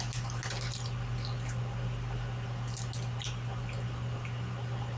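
Wet mouth clicks and lip smacks of people chewing a soft snack, a few scattered faint clicks over a steady low hum.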